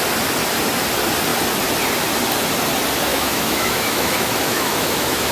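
Steady rush of a rocky mountain stream running down below a waterfall, water splashing over stones with an even hiss.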